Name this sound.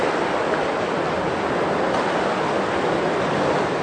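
ocean waves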